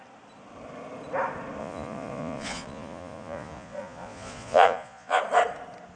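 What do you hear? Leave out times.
Small dog barking at a bear.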